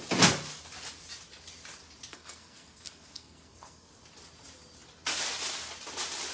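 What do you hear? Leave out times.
Kitchen handling sounds: a bag rustling and food items being moved in and out of an open refrigerator, with scattered knocks and clicks of containers and shelves.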